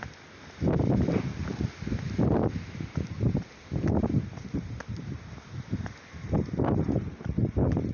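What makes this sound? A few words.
footsteps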